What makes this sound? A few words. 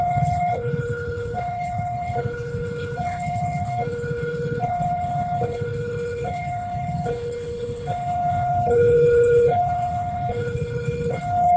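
crossing alarm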